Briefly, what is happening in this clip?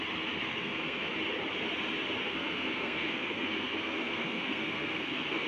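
JCB and Tata Hitachi excavators working in deep mud: loud, steady diesel engine and hydraulic noise with a steady whine.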